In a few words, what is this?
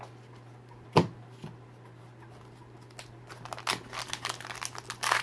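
booster pack wrapper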